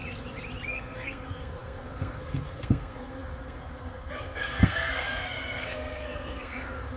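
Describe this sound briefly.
Honeybee swarm buzzing, a steady hum.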